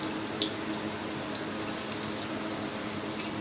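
Balushahi dough rounds frying in gently heated oil on a low flame: a steady soft sizzle with small sharp crackles scattered through it, over a faint steady hum.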